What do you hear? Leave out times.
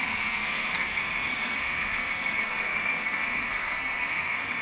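HO-scale model diesel locomotives running, giving a steady diesel engine drone.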